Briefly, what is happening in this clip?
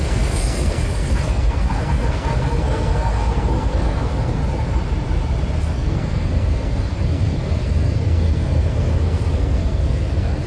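Autorack freight cars rolling past: a steady low rumble of steel wheels on the rails, with occasional clicks at the rail joints.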